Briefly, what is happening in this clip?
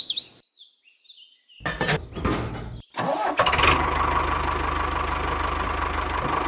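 Small diesel engine of a walking tractor running steadily with a low rumble, after a quick rapid rattling as it starts.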